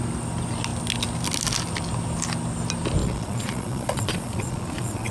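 Crunching of a hard corn taco shell being bitten and chewed: a cluster of sharp cracks about a second in, then scattered single crunches.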